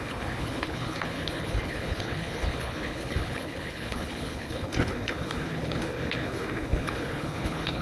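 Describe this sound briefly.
Bicycle rolling along a paved street: a steady rumble of tyres and air with scattered light clicks and rattles.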